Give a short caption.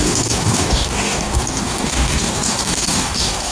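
Footsteps on a paved path mixed with the wheels of shopping trolleys clicking and rattling over the surface, a scatter of light, irregular taps.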